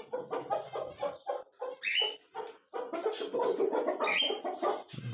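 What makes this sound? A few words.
chicken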